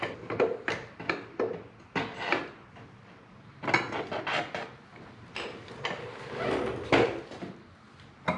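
Metal clinks, knocks and rattles of a motorcycle rear wheel, drive chain and axle parts being handled as the wheel is dropped out of the swingarm. Quick sharp clicks come first, then a short lull, then more clusters of clatter.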